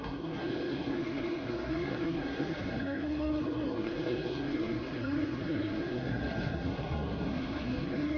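Off-road race car's engine at high revs, heard from inside the cockpit over dirt and tyre noise. The engine note drops sharply about two and a half seconds in and again about five and a half seconds in, as with gear changes or lifting off, and climbs back up each time.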